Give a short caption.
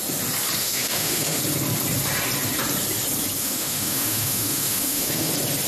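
Water jet from a hose nozzle spraying hard into a split air conditioner's indoor coil and fan.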